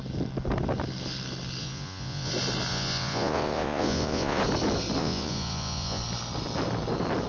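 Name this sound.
aircraft engine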